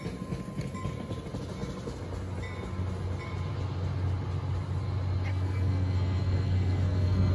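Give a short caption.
Push-pull commuter train pulling out, its passenger cars rolling past with wheel and rail noise that grows steadily louder.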